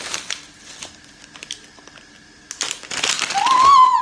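Thin plastic bag crinkling as a hand rummages through candy inside it, in two spells, louder the second time. Near the end a child gives a high, excited vocal exclamation that rises then falls in pitch.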